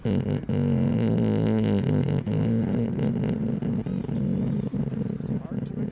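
A man laughing, long and drawn out, in a low continuous voice.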